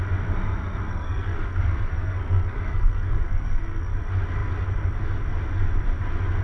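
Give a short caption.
Wind buffeting the microphone of a rider-mounted action camera as a mountain bike rolls along a paved road, a steady rushing rumble that swells and dips.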